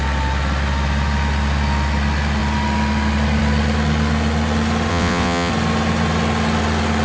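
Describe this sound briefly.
Fiat 640 tractor's four-cylinder diesel engine running steadily under load while pulling a rotavator, with a thin high whine over the engine note.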